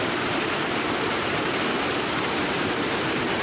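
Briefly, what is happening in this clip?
Multnomah Creek rushing and splashing white over rocks, a steady, dense rush of water.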